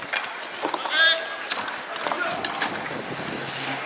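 Inline hockey play: hockey sticks clacking against the ball and each other several times, and skate wheels rolling on the rink surface. A short shout comes about a second in, and wind noise on the microphone runs underneath.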